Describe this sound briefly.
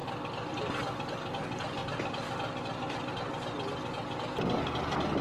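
A boat's engine idling, a steady hum with a few held tones.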